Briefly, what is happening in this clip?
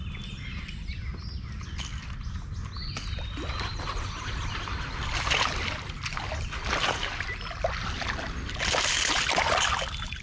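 Water sloshing and trickling.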